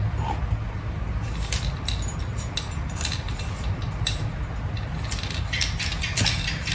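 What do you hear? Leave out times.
Cleaver cutting broccoli florets from the stalk on a wooden chopping board: scattered crisp snips through the stems and light knocks of the blade on the wood, over a faint low hum.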